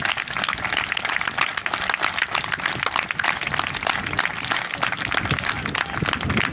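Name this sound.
applause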